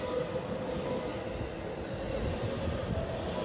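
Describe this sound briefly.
JR West 223-series electric train running slowly alongside the platform as it brakes to a stop. A rumble of wheels on rail lies under several steady high whines from the motors and brakes.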